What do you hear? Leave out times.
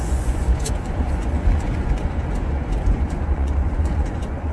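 Road noise inside a moving car: a steady low rumble of the engine and tyres on wet pavement, with scattered light ticks.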